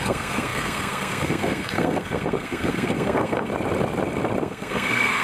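Tow boat's engine running steadily, mixed with irregular rumbling from water and wind.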